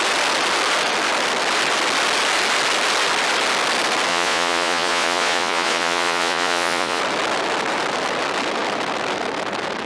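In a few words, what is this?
wind noise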